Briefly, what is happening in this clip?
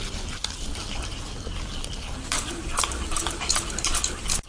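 Wire whisk beating thin pancake batter in a ceramic bowl, its wires clicking against the bowl's side in quick, irregular ticks.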